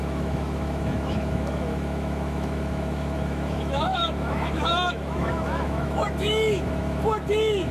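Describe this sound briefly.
Scattered shouts and calls from lacrosse players and coaches on the field.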